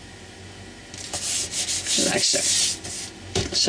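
Hands rubbing and smoothing freshly glued paper down flat on a board-backed lapbook cover: a dry swishing rub for about two seconds, then two sharp taps near the end as hands come down on the board.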